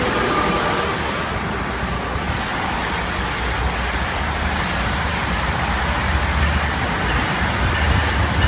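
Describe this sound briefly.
MBTA HSP46 diesel-electric locomotive pulling a commuter train into the station, its engine rumble and rail noise growing louder as it approaches and passes.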